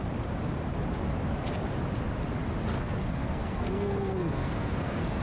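Sea surf washing on the shore, with wind buffeting the microphone: a steady rushing noise.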